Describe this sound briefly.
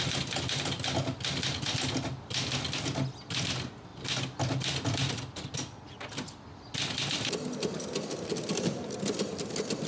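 Typewriter keys struck in fast runs of strikes, with short pauses between the runs.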